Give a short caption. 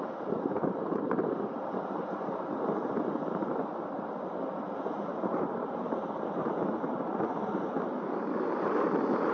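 Aircraft engine noise heard from the ground at an airport.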